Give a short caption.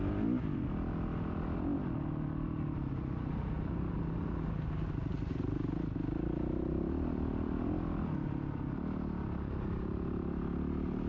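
Enduro dirt bike engine running under load on a rough trail, its revs rising and falling with the throttle and gear changes. A few short knocks come from the bike jolting over bumps.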